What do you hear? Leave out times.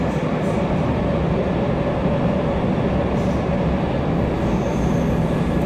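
Nuremberg U-Bahn train heard from inside the carriage, running through the tunnel with a steady wheel-and-rail rumble.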